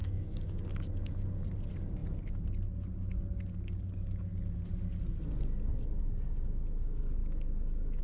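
A steady low motor rumble that gets louder about five seconds in, with faint quick clicks of a cat licking paste from a squeeze-tube treat.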